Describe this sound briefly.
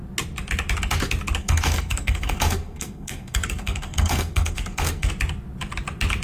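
Typing on a computer keyboard.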